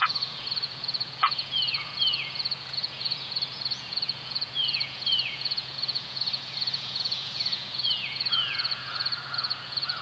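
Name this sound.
wild turkey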